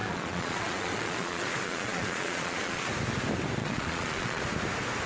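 Muddy floodwater rushing through a breach in an earthen bank and churning down a swollen stream: a loud, steady rush of water.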